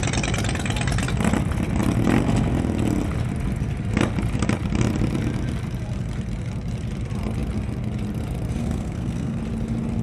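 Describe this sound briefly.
Harley-Davidson V-twin motorcycle engines rumbling at idle and revving, with rises and falls in pitch.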